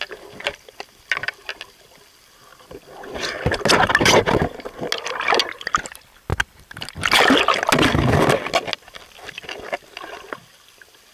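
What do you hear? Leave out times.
Water sloshing and gurgling around a camera at the sea surface, with scattered small splashes and clicks.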